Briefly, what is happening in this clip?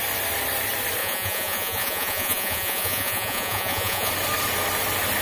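Band sawmill running steadily as its band blade saws lengthwise through a teak log.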